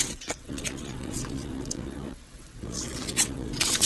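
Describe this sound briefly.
Banknotes in clear plastic sleeves being handled and leafed through: repeated short crinkles and rustles of plastic and paper, over a steady low hum.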